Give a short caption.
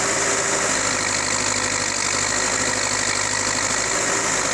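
Diesel engine of heavy construction machinery idling steadily with an even hum.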